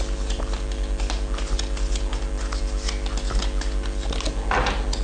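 A deck of tarot cards being shuffled by hand: a stream of light, quick clicks of card edges, with a louder rustle of cards about five seconds in, over a faint steady hum.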